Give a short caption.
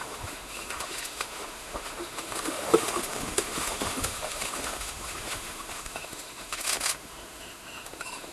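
Light water splashing and trickling with scattered soft clicks and knocks, from giant otters moving about in the shallows at the riverbank.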